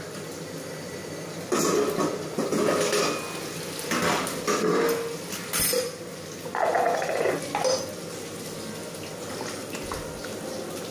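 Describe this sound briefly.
Steel spatula scraping and clanking against a stainless steel kadai while stirring vegetables frying in oil, with a steady sizzle underneath.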